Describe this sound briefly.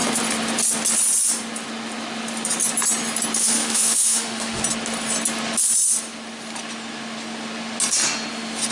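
Flat steel kit parts clinking and clattering as they are picked out of a plastic tote and laid on a wooden workbench, many small knocks at an irregular pace, over a steady hum.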